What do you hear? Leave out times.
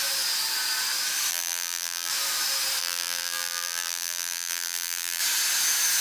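Angle grinder grinding steel, its whine wavering up and down in pitch as the pressure on the disc changes, over a steady rushing hiss of grinding and of the TEKA Filtoo extraction unit's fan drawing air through its arm.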